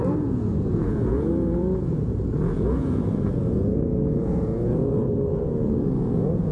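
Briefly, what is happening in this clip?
Several sport-motorcycle engines running together at low speed, their pitches rising and falling at once as the riders work their throttles.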